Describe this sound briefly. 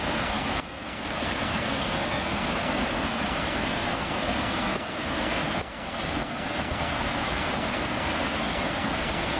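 Steady, loud rush of a waterfall plunging onto rock and churning whitewater, dipping briefly a few times.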